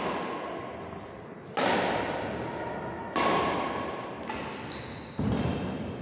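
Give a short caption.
Badminton rally.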